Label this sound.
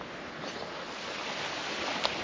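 waves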